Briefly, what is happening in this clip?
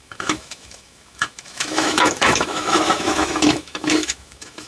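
Hands handling an opened cordless-drill battery pack's plastic case, lithium-ion cells and wiring: irregular small clicks, taps and rustles.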